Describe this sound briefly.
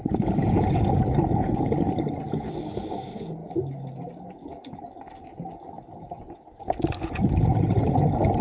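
Scuba diver breathing underwater through a regulator.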